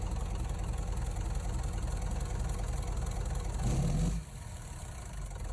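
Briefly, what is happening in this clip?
Engine running on an open test stand, idling.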